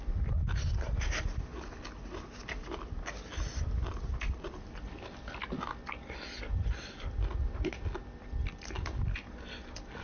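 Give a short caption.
Close-miked eating: chewing and crunching a mouthful of spicy raw-shrimp salad (koi kung) with fresh raw vegetables, full of wet mouth clicks and smacks.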